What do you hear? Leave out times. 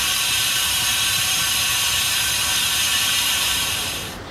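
Liquid nitrogen tanker venting nitrogen gas.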